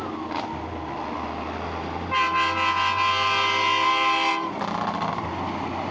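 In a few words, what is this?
truck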